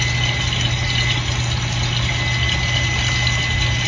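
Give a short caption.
Sausage sizzling in hot oil in a frying pan: an even, crackling hiss over a steady low hum and a faint high whine.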